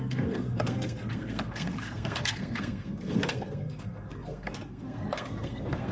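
Inside a car driving over a rutted dirt track: a low engine hum with frequent small clicks and rattles from the cabin as the car bumps along.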